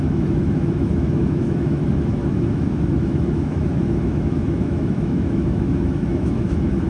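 Steady low rumble inside the passenger cabin of a Boeing 737-800 on the ground after landing: engine and airflow noise, unchanging throughout.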